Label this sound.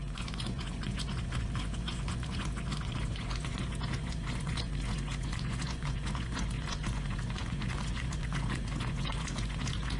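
boiling stew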